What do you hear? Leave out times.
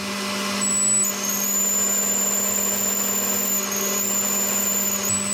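Metal lathe running while a boring bar cuts out the bore of a piston blank: a steady motor hum with a high whine that comes and goes.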